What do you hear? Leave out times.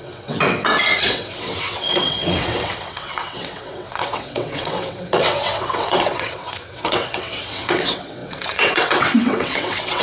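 A steel ladle clinking and scraping against a steel saucepan as rice is stirred into thick, hot milk.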